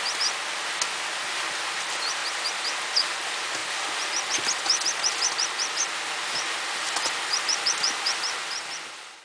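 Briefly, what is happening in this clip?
Two-day-old pheasant chicks peeping: runs of short, high cheeps over a steady hiss, with a few sharp taps scattered through.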